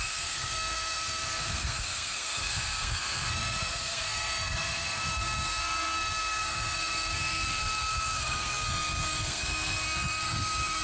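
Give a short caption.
Makita 40V cordless battery chainsaw running at full speed with a steady high whine, its chain cutting wood.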